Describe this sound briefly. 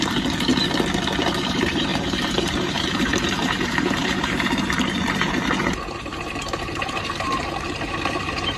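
Water from a small pond fountain splashing and trickling steadily, with a faint steady hum underneath.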